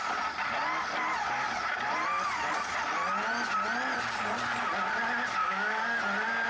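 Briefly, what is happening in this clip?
Turbocharged engine of an off-road race buggy, heard from inside the cockpit, revving up and falling back again and again as it is driven hard on and off the throttle. It is running on wastegate spring pressure only, well down on its boost-controlled power.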